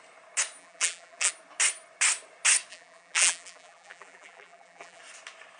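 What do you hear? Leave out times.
A sharpened kitchen knife slicing through hand-held sheets of paper and newspaper as a test of its edge. There are two long continuous slicing strokes.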